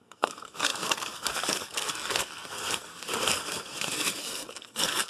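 Brown paper takeaway bag rustling and crinkling as it is handled and opened, with irregular crackling strokes throughout.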